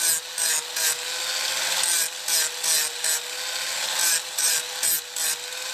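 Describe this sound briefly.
Electric angle grinder with an abrasive disc grinding the braking surface of a bicycle rim.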